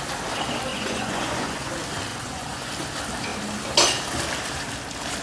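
Swimming-pool ambience: a steady wash of water and outdoor noise, with one sharp clack about four seconds in.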